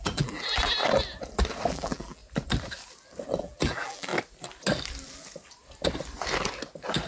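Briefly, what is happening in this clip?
Long-handled shovel and pick digging and scraping in stony soil and rubble: irregular sharp knocks and cracks of metal striking stone.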